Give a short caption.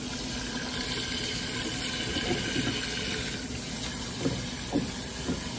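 Water running steadily into a stainless-steel sink over a bowl of freshly blanched sliced ginger, rinsing it to wash it and take the heat out, with a few light knocks of the metal pot.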